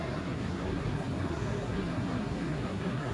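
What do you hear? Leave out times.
Steady low background rumble, with faint short high chirps now and then.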